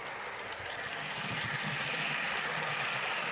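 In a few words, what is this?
model train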